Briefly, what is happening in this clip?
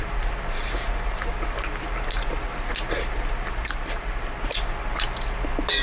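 A person biting and chewing crispy fried chicken close to the microphone: many small crisp crunching clicks.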